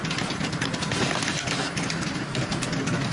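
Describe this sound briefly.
Automated cable assembly line running: conveyor belts and pneumatic tooling make dense, irregular clicking and clattering over a steady hum.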